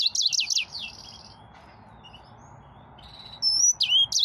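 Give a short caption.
Yellow-fronted canary (green singer) singing.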